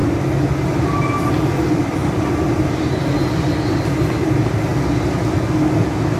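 Steady low hum and hiss of room background noise, even throughout, with no distinct handling sounds.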